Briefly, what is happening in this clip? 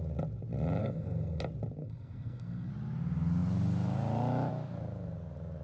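Rebuilt Subaru EJ207 turbo flat-four through a 3-inch Blitz exhaust, heard from behind the tailpipe.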